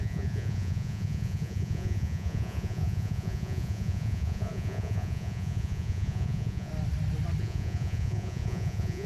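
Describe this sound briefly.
Production sedan race car engines running steadily at low revs, a constant low rumble, with indistinct voices over it throughout.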